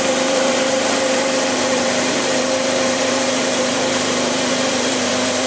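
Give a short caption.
Version 16 combined rice mill running under load, driven by its 3 HP electric motor: a steady mechanical hum over an even hiss as milled rice streams out of the outlet.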